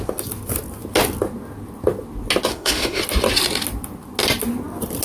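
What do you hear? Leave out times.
Fine jewellery wire being wound by hand around a twisted wire frame: scattered small clicks and ticks of the wire.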